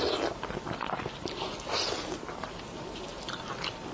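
Close-miked eating: a person biting and chewing food, with three louder bites near the start, about a second in and about two seconds in, then softer small chewing clicks.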